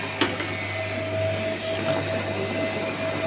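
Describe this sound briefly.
Portable electric pressure washer running, a steady motor hum with the hiss of the water spray.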